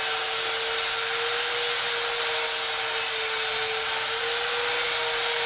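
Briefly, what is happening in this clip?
Die grinder spinning a grinding burr against a cast-iron Oldsmobile 455 engine block, deburring the casting: a steady high whine with dense grinding hiss over it, the pitch wavering slightly as the burr cuts.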